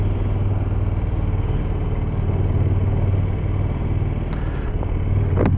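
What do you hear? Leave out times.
KTM motorcycle engine running at low, steady revs while the bike rolls slowly along a narrow paved street, heard from the bike itself.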